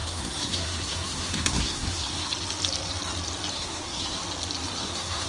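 Slices of raw duck foie gras searing in a frying pan: a steady sizzle with small crackles.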